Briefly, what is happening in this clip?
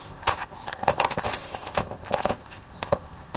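Irregular clicks and knocks of camcorder handling as the camera is moved in close, over a faint steady hum.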